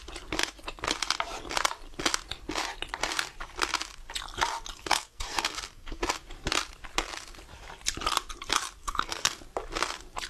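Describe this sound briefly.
Close-miked crunching and chewing of frozen passion fruit pulp, its many hard black seeds cracking between the teeth in a dense, irregular crackle, with the wet squish of the pulp.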